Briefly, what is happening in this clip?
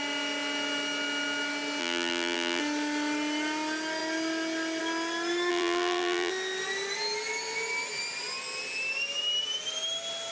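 Electric ducted fan of a Multiplex Twister EDF model jet being throttled up and back down.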